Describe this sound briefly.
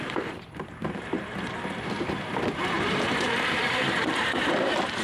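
Yarbo tracked yard robot with its S1 attachment driving over an uncut lawn: electric drive motors whining and tracks crackling through the grass, rising and falling as it moves.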